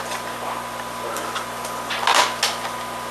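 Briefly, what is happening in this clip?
Scattered plastic clicks and knocks from a Dell Studio 1555 laptop keyboard being handled and lifted out of its bay.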